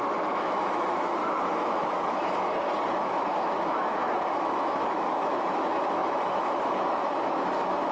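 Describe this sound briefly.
MTR M-Train (Metro Cammell electric multiple unit) accelerating in a tunnel.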